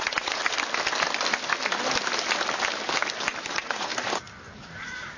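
Crowd applauding outdoors: dense hand clapping that stops abruptly about four seconds in.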